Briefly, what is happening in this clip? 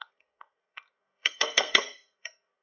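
Metal spoon clicking and scraping against a ceramic plate while stirring a thick masala paste, in irregular light taps.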